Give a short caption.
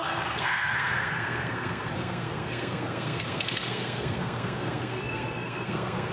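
Kendo bout.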